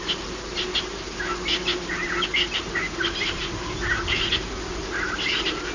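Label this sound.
bird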